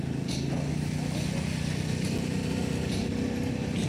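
An engine running steadily with an even low hum, with a few faint short hisses over it.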